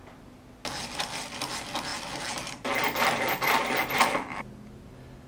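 Hand-cranked eggbeater drill boring a pilot hole into wood: a rapid whirring and chattering of its gears and cutting bit. It comes in two spells of about two seconds each, and the second is louder.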